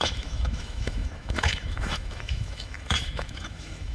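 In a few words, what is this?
pickaxe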